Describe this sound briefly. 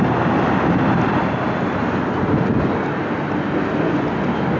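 Double-stack intermodal container train rolling past: a steady rumble and clatter of its wheels on the rails, swelling and easing as the cars go by.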